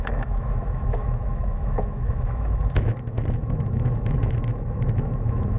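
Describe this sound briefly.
Wind rumble and tyre-on-asphalt road noise picked up by a bicycle-mounted camera riding in a racing pack, with scattered sharp clicks and knocks from road bumps and the bike.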